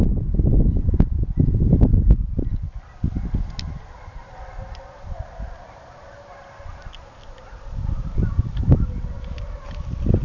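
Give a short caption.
A pack of hounds baying faintly in the distance, while the trial dogs run.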